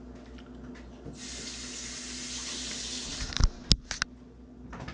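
Water running from a kitchen tap for about two seconds, cut off, followed by a few sharp knocks.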